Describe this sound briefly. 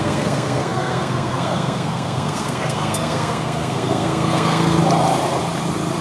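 Background voices of people talking over a steady low vehicle hum.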